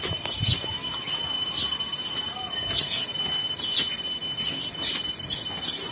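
Small birds chirping in quick, short falling notes, scattered irregularly, over a steady thin high-pitched tone.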